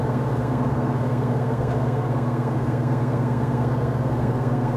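Steady low machine hum, unchanging, with no other sound standing out.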